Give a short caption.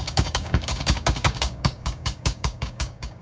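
Typing on a computer keyboard: a continuous run of key clicks.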